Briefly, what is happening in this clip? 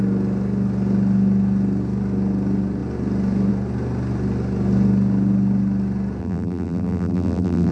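Rescue helicopter running steadily, its turbine engines and rotors giving a constant low drone that swells and dips slightly in loudness.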